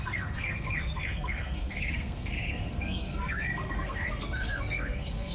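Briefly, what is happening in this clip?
Many caged white-rumped shamas (murai batu) singing at once: a dense, overlapping tangle of whistles, chattering and rapid trills, with no pause, over a steady low rumble.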